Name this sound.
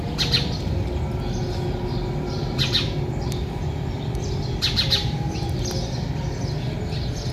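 bird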